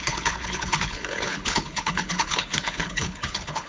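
Metal wire whisk beating a thin liquid in a glass Pyrex measuring cup, its wires clicking rapidly against the glass several times a second as powdered pectin is whisked into apple cider vinegar.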